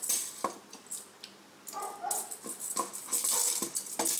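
Wooden spoon stirring in a stainless steel pot, knocking and scraping against the metal sides with irregular clicks and clatters.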